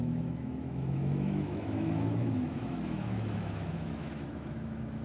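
A classic Mini with a swapped-in Honda D16 single-overhead-cam four-cylinder is driven past under throttle. The engine pitch climbs, drops about two and a half seconds in, then pulls again, with tyres hissing on the wet pavement.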